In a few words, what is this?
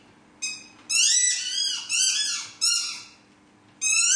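squeaky toy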